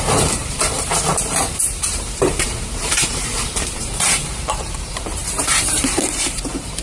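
Irregular light clicks and knocks, a few a second, over a faint hiss.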